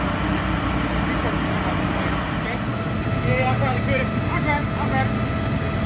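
Fire engines running steadily, a continuous low engine drone, with brief indistinct voices about halfway through.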